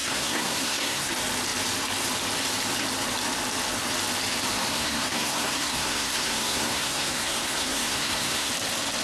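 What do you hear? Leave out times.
Beef and onion slices in ketchup sizzling in a nonstick frying pan, stirred and tossed with wooden chopsticks that click and scrape against the pan.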